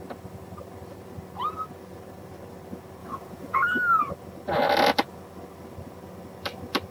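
Young kitten giving three short, faint mews, the middle one rising and falling in pitch. There is a brief rustle about four and a half seconds in, and a few soft clicks.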